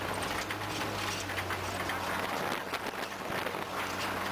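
Off-road vehicle driving a gravel dirt track, heard from inside the cab: a steady engine hum under loud, rough road and tyre noise.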